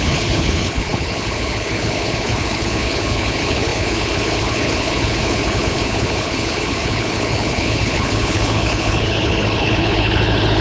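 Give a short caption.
An engine running steadily, with a low hum under a broad, even noise.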